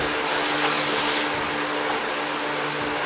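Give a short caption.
Plastic bag rustling in two spells as onions are taken out of it and set on a cutting board, over a steady low hum.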